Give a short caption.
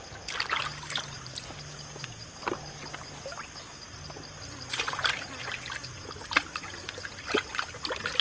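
Shallow stream running over rocks, with irregular splashes and sloshes of hands working in the water and rinsing a fish.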